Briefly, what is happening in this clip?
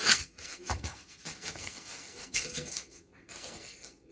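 Packaging being unwrapped by hand: wrapping torn and crinkled in uneven rustling bursts with sharp crackles and short pauses.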